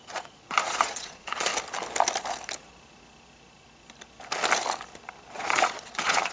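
Loose cardboard jigsaw puzzle pieces rattling and clattering in their box as a hand rummages through the pile, in two spells with a quiet gap of about two seconds between them.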